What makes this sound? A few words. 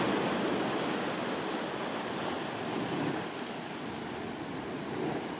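ocean surf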